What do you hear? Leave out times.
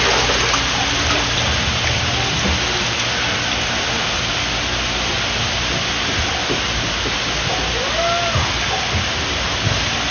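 Steady ambience aboard a ride boat moving along a greenhouse water channel: an even rush of water over a low steady hum.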